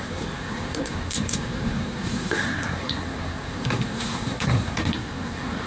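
Scattered small clicks and taps of a lipstick tube being handled and applied to the lips, about eight light clicks spread irregularly over a low room hum.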